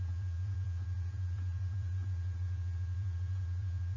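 Steady low electrical hum on the recording, unchanging in pitch and level, with faint high steady tones above it over a light hiss.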